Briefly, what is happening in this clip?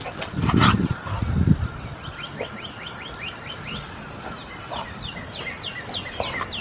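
American Bully dogs play-wrestling, an adult and a blue merle puppy, with dog vocal noises in irregular short bursts. Repeated high chirps run in the background.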